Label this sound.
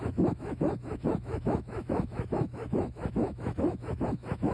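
cloth scrubbing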